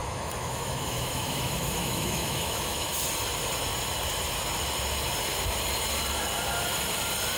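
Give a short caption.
Steady rushing background noise.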